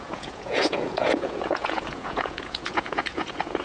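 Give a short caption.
A person chewing and eating spoonfuls of fried eggs in tomato sauce with green peppers, with many short sharp mouth clicks and knocks.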